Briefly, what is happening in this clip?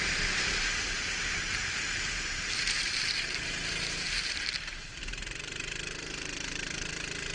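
Go-kart engine running under throttle, its pitch rising and falling through the corners, under a loud rushing hiss of wind and spray on the onboard microphone.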